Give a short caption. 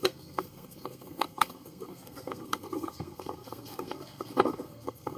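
Screwdriver driving a screw into the plastic bottom cover of an electric sprayer tank.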